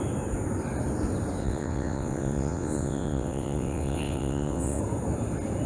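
Background ambience: a steady hiss with two faint, high, steady tones and a few faint short chirps scattered through it.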